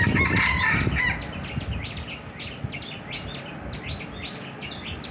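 Small birds chirping many times over a low rumble that is stronger in the first second or so.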